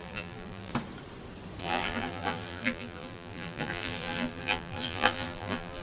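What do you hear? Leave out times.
An Allen key turning and seating the cylinder bolts on a cheap Chinese chainsaw engine, giving irregular small metallic clicks and clinks.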